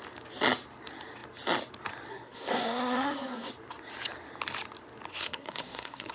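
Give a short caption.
Fingernails tapping and clicking on a plastic squeeze tube in quick, irregular taps.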